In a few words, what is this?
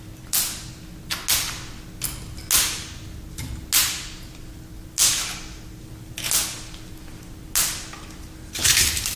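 branch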